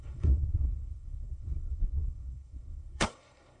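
A single gunshot from a small FP-45 Liberator pistol, a short sharp crack about three seconds in, over a low wind rumble on the microphone.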